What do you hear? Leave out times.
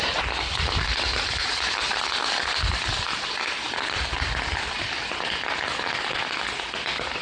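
Heavy rain falling on standing floodwater and foliage.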